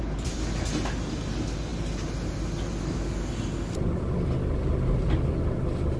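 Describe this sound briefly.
Ride inside a moving Scania articulated city bus: a steady engine and drivetrain hum under road noise, with scattered light clicks.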